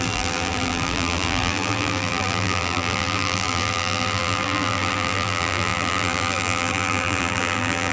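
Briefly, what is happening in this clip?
JCB NXT crawler excavator's diesel engine running steadily under load while digging and levelling soil.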